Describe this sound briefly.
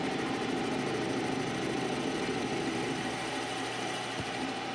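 Metal lathe running steadily while a boring bar takes a cut inside a steel tube held in a 4-jaw chuck, with a steady motor whine and cutting noise.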